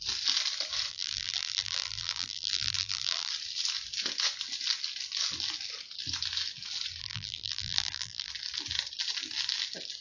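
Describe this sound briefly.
Steady crinkling and rustling as several puppies chew and tug at a plush shark toy on a blanket, with many small clicks and scuffs throughout.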